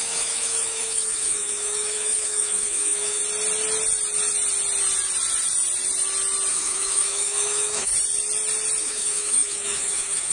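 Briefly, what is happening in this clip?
Electric circular saw motor running while cutting plywood.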